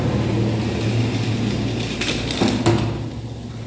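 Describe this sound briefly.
Motorised treadmill running, its motor and belt giving a steady hum.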